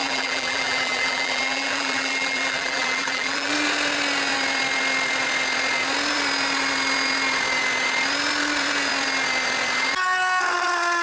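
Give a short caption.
A corded electric drill clamped to the bench runs steadily with a small abrasive wheel in its chuck.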